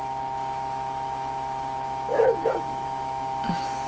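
A dog barks twice in quick succession a little after halfway, over a steady electrical hum.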